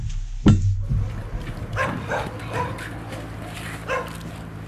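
A dog barking repeatedly, a short bark about every half second, starting about two seconds in, over a steady low hum.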